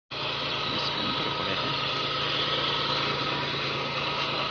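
A vehicle engine idling steadily, an even hum with a constant low pitch.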